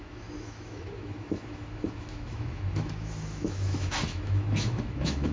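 Hand screwdriver working a screw into the metal Land Rover door-top frame beside the glass: a few light clicks, then a quicker run of sharp ticks and scrapes in the last couple of seconds. A low hum sits underneath from about halfway.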